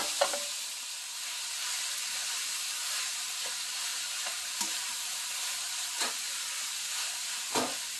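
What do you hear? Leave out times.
Diced vegetables, ham and cooked rice sizzling steadily in a hot pan while a plastic spatula stirs and folds them for fried rice.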